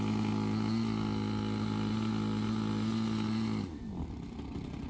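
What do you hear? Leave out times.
22 cc petrol two-stroke engine of a large radio-controlled model plane running at high throttle with a steady note.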